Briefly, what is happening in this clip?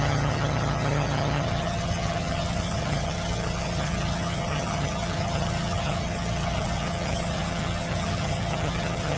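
Toro Wheel Horse 16-38 HXL lawn tractor engine running steadily just after a choke start, with the throttle set to fast.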